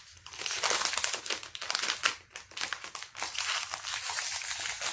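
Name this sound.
snack wrapper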